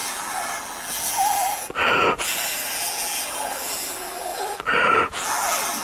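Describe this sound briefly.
Breath blown through a drinking straw onto curing UV resin to ripple its surface.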